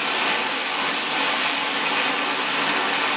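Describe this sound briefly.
Oxy-fuel gas torch flame hissing steadily while brazing filler rod is melted onto a heated steel part.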